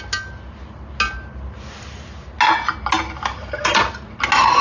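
Silicone spatula tapping and scraping against a stainless-steel food processor bowl: two light taps with a short ring in the first second or so, then a run of louder clattering knocks in the second half.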